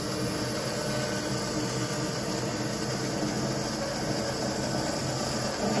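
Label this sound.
bandsaw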